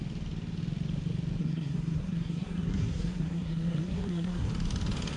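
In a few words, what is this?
ATV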